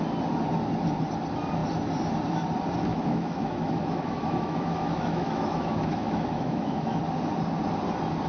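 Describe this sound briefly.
Steady engine and road noise inside a car's cabin on a winding asphalt road, sped up to double speed.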